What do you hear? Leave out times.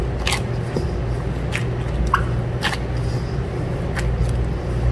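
Gloved hands squeezing and rubbing crumbly glutinous rice flour dough against a stainless steel bowl: soft crunching and squishing with scattered light clicks, over a steady low hum. The dough is still dry and short of water, so it breaks into crumbs rather than coming together.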